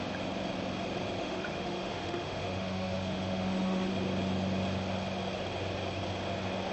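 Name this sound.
engine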